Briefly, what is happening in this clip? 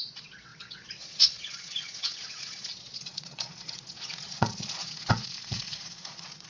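Tomato-and-egg omelette sizzling in a covered frying pan, with sharp clinks and a few knocks.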